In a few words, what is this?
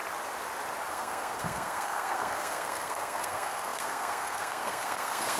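footsteps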